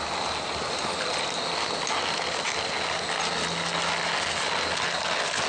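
Hoofbeats of a ridden horse moving briskly over grass and dirt, a run of soft thuds and clicks that grow louder and more distinct in the second half as the horse passes close by.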